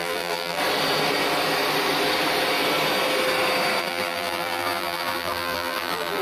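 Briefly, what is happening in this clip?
FCM Soteco commercial tub vacuum cleaner, freshly repaired, running with a steady whine while its floor tool works the carpet.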